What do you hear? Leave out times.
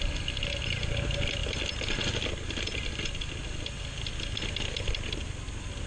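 Scooter riding over a bumpy dirt road, heard from a handlebar-mounted camera: a constant light rattling and clicking from the bike and mount over the bumps, above the low hum of the small engine.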